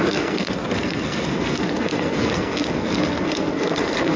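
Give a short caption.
Carrera Hellcat mountain bike riding along an off-road path.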